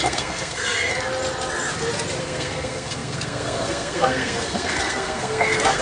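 Murmur of a crowd's voices with no single clear talker, with a few short chirps over it.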